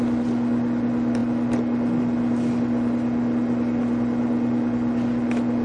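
A steady low electrical hum, unchanging throughout, with a few faint clicks.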